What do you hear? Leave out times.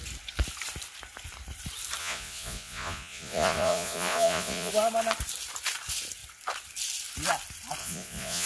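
People walking through dry bush: footsteps and brushing against dry twigs and grass make scattered light crackles and snaps. Low voices speak quietly now and then.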